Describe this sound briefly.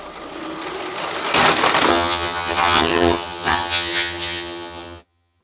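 Motorised Lego train running along plastic track, its small electric motor humming with sharp clicks from the wheels and track.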